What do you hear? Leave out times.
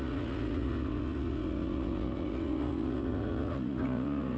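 Dirt bike engine being ridden along a trail, its pitch rising and falling over and over as the throttle is opened and closed.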